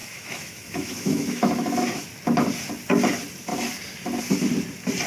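Silicone spatula stirring and scraping semolina roasting in hot oil in a non-stick kadhai, in irregular strokes starting about half a second in, over a faint sizzle.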